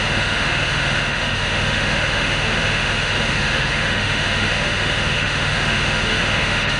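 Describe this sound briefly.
Air-blast orchard sprayer running steadily, its big fan blowing oil spray into the apple trees, with the tractor engine running underneath. The sound is a continuous, even rush with a few steady tones in it.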